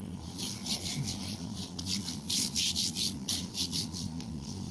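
Hands rubbing lotion into the skin: a faint, quick swishing of palm over the back of the hand, about four strokes a second, loudest around halfway through.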